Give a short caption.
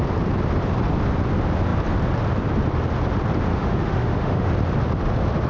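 Steady road noise of a car at freeway speed: tyre rumble and wind.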